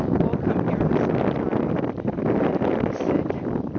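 Wind buffeting the camera's microphone: a loud, fluctuating rushing rumble.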